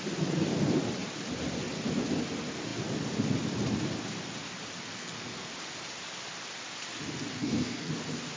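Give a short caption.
Thunderstorm: steady rain hiss with repeated long rolls of thunder.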